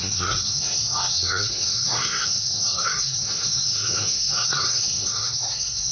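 Steady high-pitched drone of insects, with a scatter of short, soft animal calls throughout.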